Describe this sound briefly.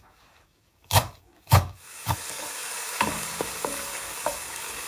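A knife chops fresh green herbs on a wooden cutting board.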